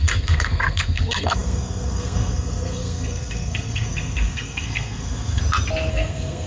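A metal spoon beating eggs in a glass bowl: a quick run of clinking strokes, about five a second, that stops about one and a half seconds in. After that only faint sounds follow as cooking oil is poured into a clay wok, with one sharp click near the end.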